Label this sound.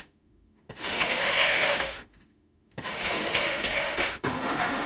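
hand tool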